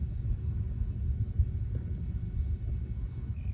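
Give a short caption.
Crickets chirping at night.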